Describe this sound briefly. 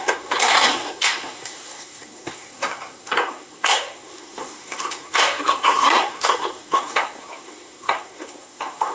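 Irregular light clicks, taps and clinks of pressed-steel toy parts handled with gloved hands, as the boom of a restored Tonka mobile crane is fitted to the crane body and pinned in place.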